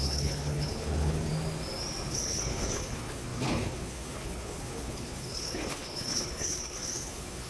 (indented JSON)
{
  "title": "Ibagué, Tolima, Colombia - Bat?",
  "date": "2013-09-03 04:11:00",
  "description": "bat y a room",
  "latitude": "4.43",
  "longitude": "-75.22",
  "altitude": "1162",
  "timezone": "America/Bogota"
}